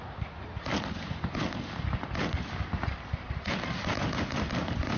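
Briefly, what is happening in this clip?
Aerial fireworks shells launching and bursting overhead: a fast, irregular series of sharp bangs with no pause, some coming in quick clusters.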